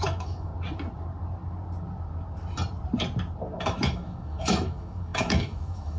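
Kohler sink's pop-up drain stopper being worked up and down with its lift rod: a run of sharp clicks and clacks, more frequent and louder in the second half, as the stopper now opens and closes properly. A faint steady hum lies underneath.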